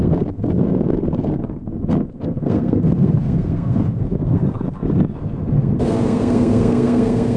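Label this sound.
motorboat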